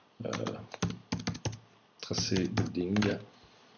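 Typing on a computer keyboard: two short runs of key clicks as a word is typed, the second starting about two seconds in.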